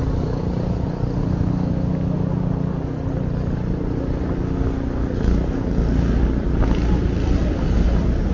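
Motor traffic on a city street: a vehicle engine running as a steady low drone, with a faint pitched hum that fades about halfway through.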